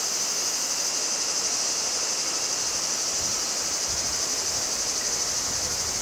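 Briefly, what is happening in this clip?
A steady, high-pitched insect chorus: a dense, unbroken buzz.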